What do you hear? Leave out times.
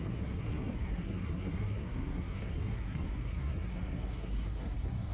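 Steady low rushing rumble of wind on the microphone, even in level with no single events standing out.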